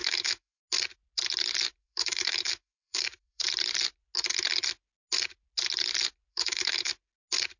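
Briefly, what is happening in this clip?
Poker chips being shuffled by hand.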